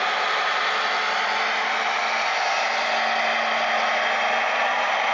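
Radio-controlled model truck driving, giving a steady mechanical whirring and drive noise with a faint steady hum underneath.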